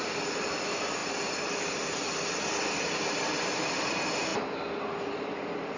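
Locomotive-hauled passenger coaches rolling past, a steady running noise of wheels on rail with a faint constant hum. About two-thirds of the way through, the sound changes abruptly and becomes duller.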